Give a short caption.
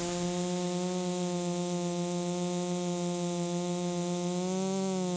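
Lumenier QAV540G quadcopter's brushless motors and propellers spinning up for takeoff.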